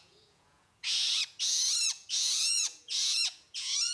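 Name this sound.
long-tailed shrike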